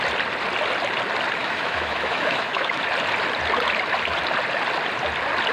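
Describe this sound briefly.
Shallow stream rushing steadily over stones, with hand splashes as water is scooped and poured.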